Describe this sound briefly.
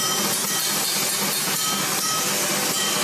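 Metal lathe turning a cast brass piece, the cutting tool shaving the spinning brass with a steady hiss-like scraping noise. A thin high tone comes and goes over it as the tool cuts.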